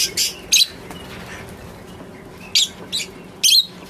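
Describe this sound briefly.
A flock of lovebirds calling with shrill, high-pitched chirps in short bursts.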